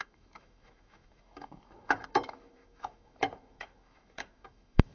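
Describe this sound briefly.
Ratchet wrench clicking and metal tools knocking against the bolts of a motorhome's rear differential cover as they are loosened, in sharp irregular clicks and clanks.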